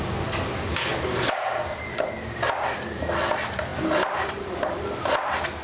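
Kitchen knife slicing red onion on a plastic cutting board: the blade knocks on the board at uneven spacing, roughly once a second.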